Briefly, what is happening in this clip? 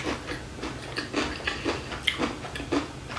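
Chewing of fried chicken topped with corn and cheese, close to the microphone.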